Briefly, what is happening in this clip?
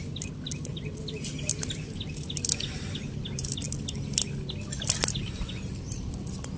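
Hands working small fish out of a nylon cast net: faint rustling with scattered sharp clicks and drips of water.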